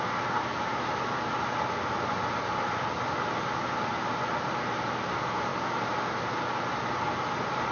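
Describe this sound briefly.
Steady mechanical noise, as from a fan or ventilation running in a small room, unchanging throughout.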